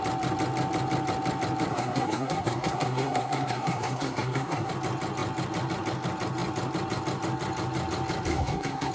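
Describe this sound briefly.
CNY portable computerised embroidery machine stitching a design, its needle running in a fast, even rhythm over a steady motor hum.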